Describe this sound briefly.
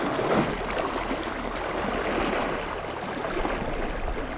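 Clear, shallow mountain river rushing over a rocky riffle: a steady rush of flowing water.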